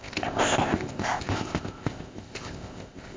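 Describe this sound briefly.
Footsteps of a hiker on a dirt trail strewn with dry leaves, crunching unevenly, with brushing through dry twigs and a couple of sharp clicks.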